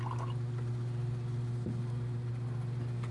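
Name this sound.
hum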